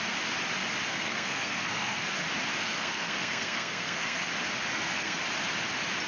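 Heavy rain falling: a loud, steady, even rush of noise with no let-up. A faint click sounds near the end.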